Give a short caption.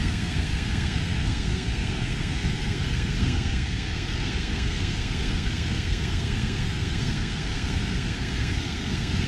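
Steady, loud rushing roar of a large waterfall on the Yellowstone River, heard close up from the brink, with deep rumble and hiss and no let-up.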